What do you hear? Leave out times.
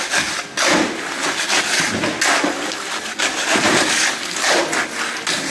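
Shovel scraping through and dumping wet concrete topping mix on a floor, in irregular scrapes and knocks.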